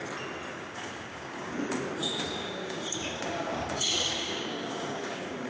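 Table tennis balls clicking against bats, tables and the floor in a large, echoing sports hall. A few short high squeaks stand out, the loudest about four seconds in, over faint background voices.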